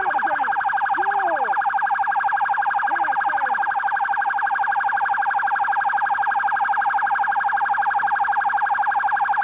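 Police car siren sounding a loud, rapid warble, with a few fainter lower swoops underneath; it cuts off suddenly near the end.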